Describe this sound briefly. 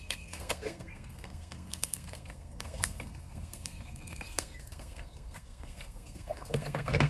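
Small knife cutting pig-head skin on a round wooden chopping block: a run of light clicks and taps as the blade goes through the meat and meets the wood.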